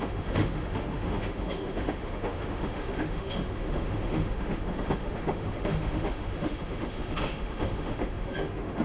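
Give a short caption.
Grand Canyon Railway steam train under way: wheels clicking over the rail joints, with the cars clanking and rattling over a steady rumble, and faint short squeaks now and then.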